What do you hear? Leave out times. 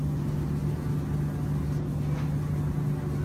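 Five-axis automatic door spraying machine and its spray booth running while the spray head coats a wooden door: a loud, steady low hum.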